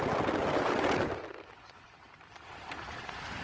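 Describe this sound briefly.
Road noise from inside a moving car.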